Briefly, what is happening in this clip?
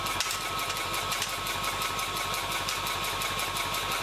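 A mechanical power hammer strikes red-hot steel in a leaf-vein die in a rapid, steady run of blows over the machine's constant whine.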